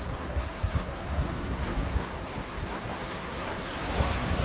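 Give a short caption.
Small sea waves washing onto a sandy shore.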